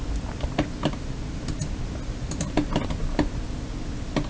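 Irregular clicks of a computer keyboard and mouse, a few keystrokes and clicks a second, as shortcuts are pressed and vertices are moved in 3D modelling software.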